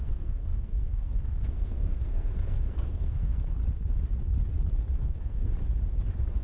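Strong wind buffeting a GoPro's microphone, a loud, steady low rumble, aboard a sailboat heeled over in a fresh breeze.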